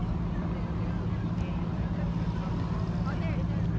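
Street ambience: a steady low hum of traffic, with faint, scattered voices of passers-by.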